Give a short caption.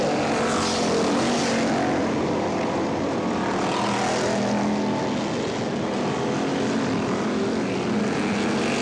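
Several dirt-track stock cars racing around a clay oval, their engines running hard under throttle.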